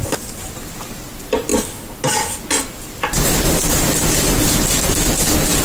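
A few light clicks and knocks of diced carrot pieces dropping into a ceramic bowl. From about three seconds in, a faint steady hiss with soft ticks as a large kitchen knife slices through a slab of bacon.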